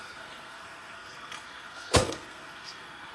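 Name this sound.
car door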